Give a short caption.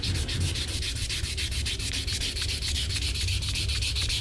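Sandpaper rubbed quickly back and forth along a leather edge coated with dried acrylic edge paint, sanding the painted edge smooth and knocking down its shiny spots. The scratching stops briefly a few times.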